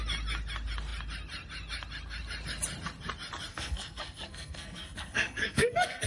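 Two Indian Spitz dogs play-fighting: fast, even panting and scuffling, about six strokes a second, with a few louder, higher sounds near the end.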